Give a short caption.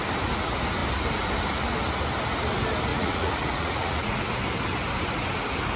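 Steady rush of water pouring down the walls of the 9/11 Memorial reflecting pool and splashing into the basin.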